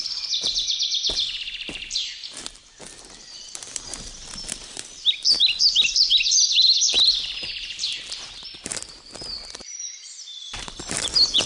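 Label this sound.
songbird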